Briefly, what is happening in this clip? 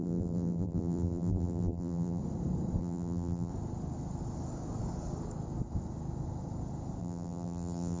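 Honda Win 100 motorcycle's single-cylinder four-stroke engine running steadily under light throttle while riding.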